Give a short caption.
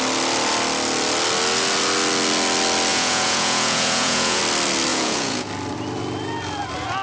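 Motorcycle engine revving hard again and again in a burnout, its pitch climbing and falling over the steady rushing noise of the spinning, smoking rear tyre.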